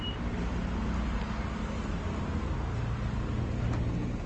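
Road traffic and running car engines: a steady low rumble with a hiss over it.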